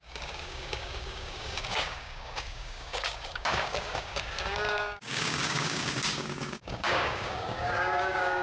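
Skateboard wheels rolling on concrete with a steady low rumble, broken by sharp clacks of the board popping and landing. Several short takes are cut together. A held, pitched squeal-like sound rises out of the rolling twice, briefly near the middle and for about a second and a half near the end.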